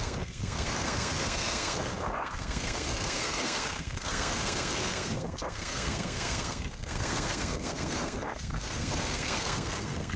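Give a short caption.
Wind rushing over an action-camera microphone together with skis hissing and scraping on groomed snow during a fast downhill run.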